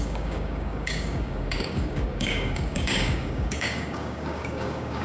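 Metal spoons and serving utensils clinking against ceramic plates and a pan, about six light clinks spread over four seconds, then only faint table sounds.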